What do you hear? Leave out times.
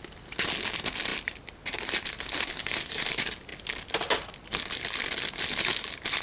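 Clear plastic bags wrapped around plastic model-kit sprues crinkling as a hand handles them, in irregular bursts with short pauses between.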